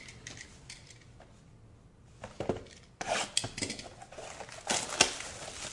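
A sealed box of trading cards being cut and opened: after a near-silent start, a scatter of sharp clicks and crinkling rustles from about halfway through.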